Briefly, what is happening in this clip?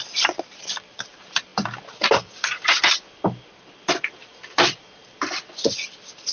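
Sliding-blade paper trimmer cutting patterned paper, with the paper and trimmer handled on a craft mat: a run of irregular clicks and short scraping swishes.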